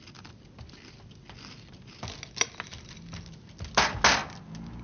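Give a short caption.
Small clinks and taps of a spoon in a cereal bowl and a soda can set down on a kitchen table.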